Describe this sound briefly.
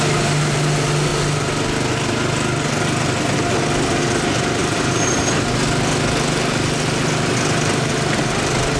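Small gasoline engine of a Tomorrowland Speedway ride car running loud and steady with a rattly drone.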